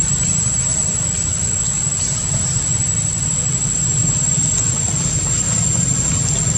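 A steady low engine-like hum that runs evenly without change, with a thin continuous high-pitched whine above it.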